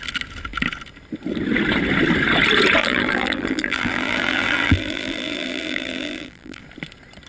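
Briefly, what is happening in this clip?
Muffled underwater noise of a scuba diver's breathing: a steady hiss and gurgle of regulator air and bubbles.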